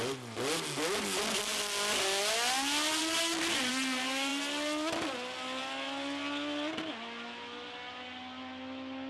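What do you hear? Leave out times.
Naturally aspirated Honda CRX drag car.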